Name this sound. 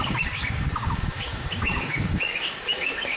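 bird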